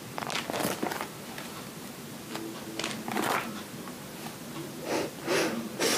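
Clear plastic sheet protectors in a ring binder crinkling and rustling as the pages are handled and turned, in short spells about half a second in, around two and a half seconds in, and again near the end.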